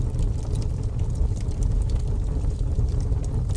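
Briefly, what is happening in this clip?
A steady low rumble with scattered faint clicks and crackles.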